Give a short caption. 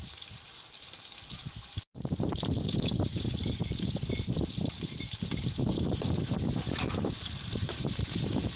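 Steel spatula scraping and stirring in a metal wok as fish paste and chopped aromatics fry in hot oil, with a steady sizzle under irregular scrapes and knocks.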